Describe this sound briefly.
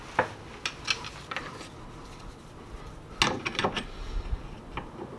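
Irregular metallic clinks and clicks of a hand wrench being fitted and worked on bolts under a car at the rear differential.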